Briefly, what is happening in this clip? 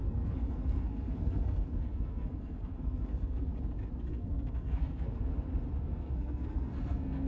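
1965 Porsche 912's air-cooled 1.6-litre flat-four engine heard from inside the cabin while driving.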